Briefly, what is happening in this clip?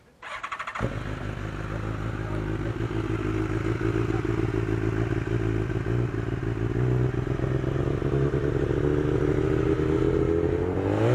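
BMW S 1000 RR superbike's inline-four starts up and idles.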